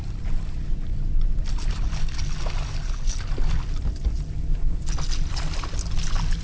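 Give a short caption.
Open-water ambience around a bass boat.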